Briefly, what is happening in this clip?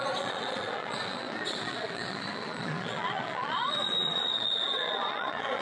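Basketball game in a gymnasium: the ball bouncing on the hardwood floor amid indistinct voices of players and spectators, echoing around the large hall.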